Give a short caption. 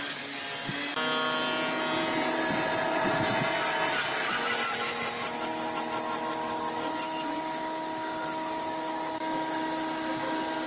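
Bandsaw running and cutting lengthwise through a bark-covered log: a steady whine of several tones over a hiss of sawing, with the tones shifting a few times as the cut goes on.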